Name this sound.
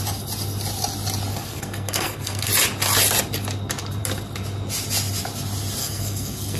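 whisk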